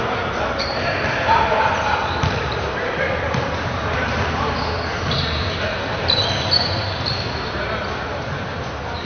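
Basketball gym ambience in a large echoing hall: basketballs bouncing on a hardwood floor, a few short high sneaker squeaks, and indistinct voices of players and onlookers.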